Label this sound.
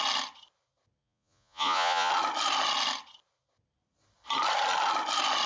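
lion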